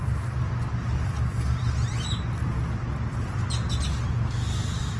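Birds chirping a few times, short quick calls, over a steady low rumble.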